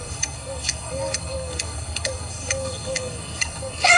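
Metronome ticking steadily at about two clicks a second (roughly 130 beats per minute), keeping the pace for the dog's heeling.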